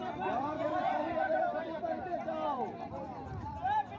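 A group of men talking and calling out at once, several voices overlapping in a loud, steady chatter.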